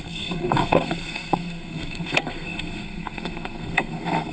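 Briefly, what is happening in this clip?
A sportfishing boat's engine running with a steady low hum, with a few sharp knocks and clicks of gear on deck.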